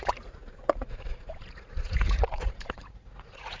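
Scattered light clicks and knocks of plastic toy trucks being gathered and handled, with water sloshing and a brief low rumble about two seconds in.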